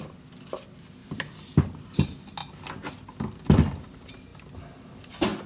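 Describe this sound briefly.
Scattered metal clinks and knocks of chainsaw parts and hand tools being handled on a workbench during reassembly. The knocks are irregular.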